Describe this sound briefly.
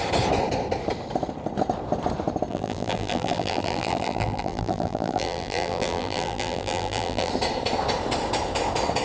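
Steam motorcycle's steam engine chuffing in a rapid, even rhythm as it is ridden, running on low boiler pressure.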